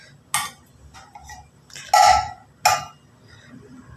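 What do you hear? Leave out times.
Scattered clinks and knocks of stainless steel kitchenware being handled: a saucepan, bowl and cup knocking together with a plastic strainer.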